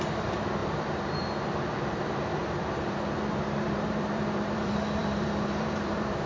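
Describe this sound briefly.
Steady hum of an R32 subway train standing in the station, with a low, even tone running under it.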